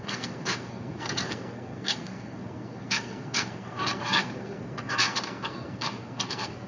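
Sharpie permanent marker writing on painter's tape stuck to a plastic crate lid: a quiet run of short, irregular scratchy strokes as the letters and numbers are drawn.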